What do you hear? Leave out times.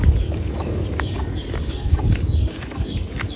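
Chicks peeping.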